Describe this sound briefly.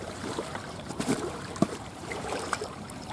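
Small waves lapping on a rocky lakeshore, with a light wash of wind and a few scattered clicks and knocks.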